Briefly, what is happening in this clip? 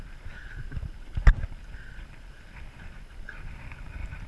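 A German Shorthaired Pointer running, heard through an action camera strapped to its chest harness: a steady rumble and buffeting that rises and falls with its stride.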